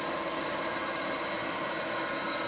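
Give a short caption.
Boring/milling machine running steadily, its large round cutter head spinning as a Ford Model A cylinder head feeds toward it for a resurfacing pass, with a steady hum.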